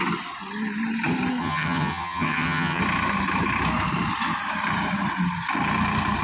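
Massey Ferguson 260 tractor's diesel engine working under load as it pulls a trolley heaped with sand, surging louder about two seconds in and again about five and a half seconds in.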